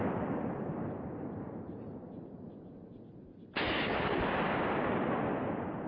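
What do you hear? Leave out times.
Mossberg 930 SPX 12-gauge semi-automatic shotgun firing 2¾-inch slugs.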